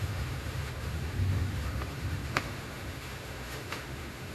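A few faint, sharp clicks of a steel tube socket wrench against metal as a bolt is worked, over a steady low rumble.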